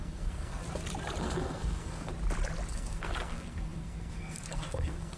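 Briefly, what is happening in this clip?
Steady low hum of a bass boat with wind on the microphone, and several splashes and knocks as a hooked bass is played to the boat and netted.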